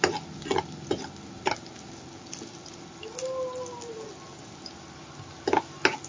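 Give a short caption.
Sliced red onions sizzling in oil in a nonstick frying pan while a metal spoon stirs them, with frequent sharp clicks and scrapes of the spoon against the pan.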